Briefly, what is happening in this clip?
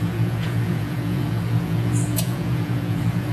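A steady low mechanical hum.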